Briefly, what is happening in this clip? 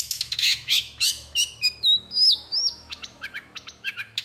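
Long-tailed shrike singing hard: rapid runs of harsh, rasping chatter notes.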